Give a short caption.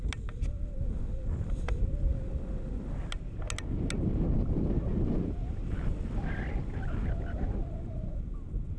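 Wind rushing and buffeting on a handheld action camera's microphone in paragliding flight.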